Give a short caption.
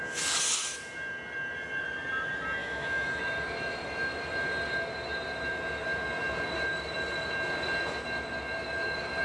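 EMD SD60 diesel locomotives rolling slowly past, their engines running loud and steady with a high whine.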